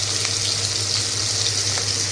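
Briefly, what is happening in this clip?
Sliced onions sizzling in hot oil in a karahi, stirred with a metal spatula that scrapes and clicks against the pan now and then.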